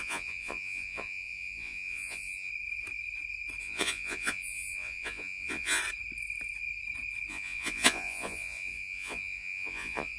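Steady high chirring of night insects, over scattered sharp clicks and taps of a knife cutting prickly pear pieces against a metal camp pan. The loudest click comes near the end.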